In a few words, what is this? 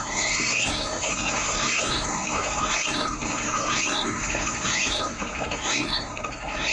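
bird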